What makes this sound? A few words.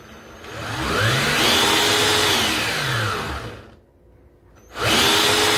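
cordless drill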